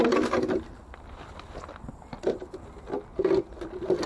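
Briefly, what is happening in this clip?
Pushing through dense bushes on foot: twigs and branches crackling and snapping and leaves brushing close past the camera, in several irregular bursts.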